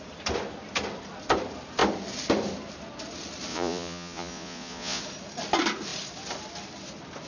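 A knife chopping on a wooden cutting board: about a dozen sharp, uneven chops, mostly about two a second, with a short pause midway.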